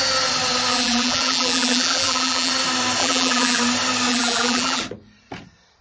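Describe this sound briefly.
A DeWalt cordless drill drives a Warn drill-powered winch, running with a steady whine as it winds in the steel cable and hauls a load.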